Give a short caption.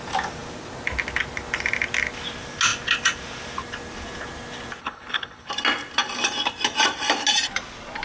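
Hand tools clicking and clinking on the motorcycle's exhaust and frame hardware during removal of the stock exhaust: scattered sharp metallic clicks, with two runs of rapid clicking.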